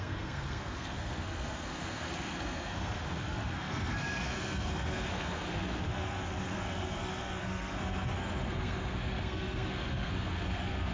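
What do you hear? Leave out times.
Diesel switching locomotive shoving a long cut of tank cars and hoppers, with the steady rumble of the engine and the cars rolling over the rails.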